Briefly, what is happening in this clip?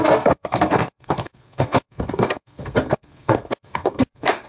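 Plastic bottles, jars, tubes and compacts being set down into clear plastic drawer organizers: many irregular clacks and taps.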